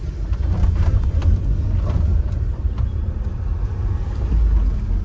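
Steady low rumble of a car cabin while driving slowly: engine and tyre noise heard from inside the car.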